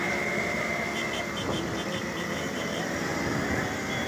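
Several motorcycle engines running close by while riding, mixed with wind noise on the microphone. A quick run of short high-pitched chirps comes through between about one and three seconds in.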